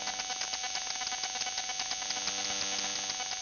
Sound effects > Objects / House appliances
Electromagnetic Field Recording of HP laptop
Electromagnetic field recording of a HP laptop by using a pickup coil and a Zoom h1n. Electromagnetic Field Capture: Electrovision Telephone Pickup Coil AR71814 Audio Recorder: Zoom H1essential